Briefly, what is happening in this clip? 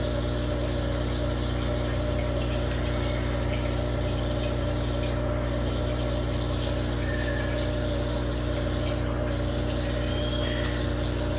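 A turtle tank's filter pump running: a steady hum with a faint wash of moving water. A few faint, short high chirps sound now and then.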